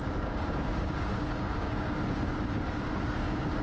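Fishing boat's engine running steadily while underway, a constant hum under the rush of wind and water.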